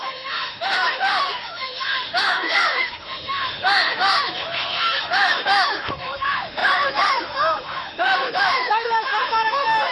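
A protesting crowd of men and women shouting slogans, many voices at once, loud throughout.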